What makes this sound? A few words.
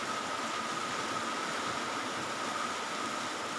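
rain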